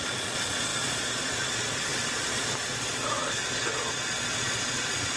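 Steady in-flight cockpit noise of an HU-25C Falcon jet: a constant rush with a steady high whine from its twin turbofan engines and airflow. A faint, muffled voice comes through briefly about three seconds in.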